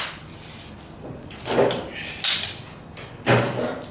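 Four separate metal clunks and rattles as a welder's spring ground clamp is handled and unclipped from a steel tool chest on a rolling cart.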